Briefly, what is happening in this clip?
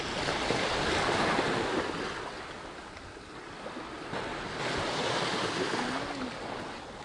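Small waves breaking and washing up a sandy beach.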